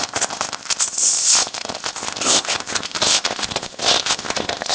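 A foil-wrapped trading-card pack being torn open by hand: crinkling and a run of quick sharp rips, with one longer tear about a second in.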